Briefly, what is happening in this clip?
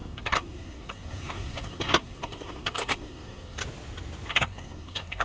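Irregular metallic clicks and clinks of small hardware and tools being handled at an aluminium-extrusion table frame, coming in scattered clusters.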